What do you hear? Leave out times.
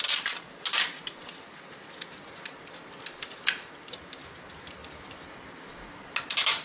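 Light metallic clicks and clatter of fuel injectors and the fuel rail being handled and worked into place by hand.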